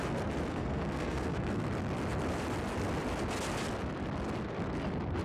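Storm-force wind buffeting the camera microphone: a loud, continuous rush of wind noise, with gusts about half a second in and again about three and a half seconds in.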